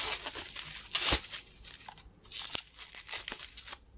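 Bubble-wrap packaging being handled and pulled open by hand, the plastic crinkling in several irregular bursts, the loudest about a second in.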